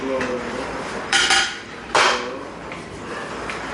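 Metal bakeware clattering as a muffin pan is handled: a short rattle a little over a second in, then a sharp ringing clank about two seconds in.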